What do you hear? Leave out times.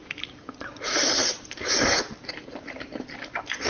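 Close-miked eating of spicy instant noodles.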